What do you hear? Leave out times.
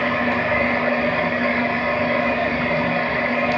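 Electric potter's wheel running at a steady speed, its motor giving an even hum with a few fixed tones while wet clay is thrown on it.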